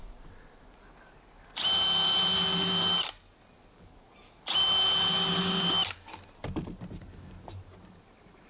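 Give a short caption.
Cordless drill pre-drilling a new timber deck board.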